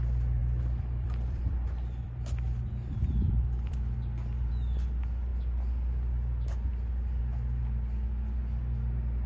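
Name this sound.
rumble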